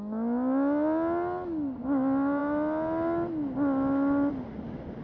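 Honda CB400 inline-four with an IXIL aftermarket exhaust accelerating hard through the gears. The engine pitch climbs, dips at an upshift about two seconds in, climbs again, shifts once more around three and a half seconds, then the throttle closes near the end, leaving wind rush.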